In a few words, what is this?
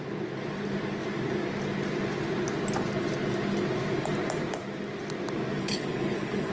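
fork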